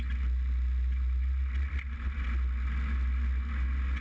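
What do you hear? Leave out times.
Cessna 140 on skis taxiing over a snow-covered frozen lake: its propeller and four-cylinder air-cooled engine run steadily at low power. A loud, flickering low rumble of airflow on the microphone runs beneath.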